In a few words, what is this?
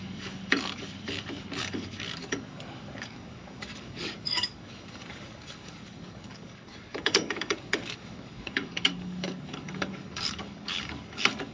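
ratchet wrench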